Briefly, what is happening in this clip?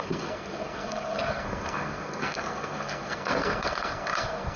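A person eating at a table: quiet chewing and biting.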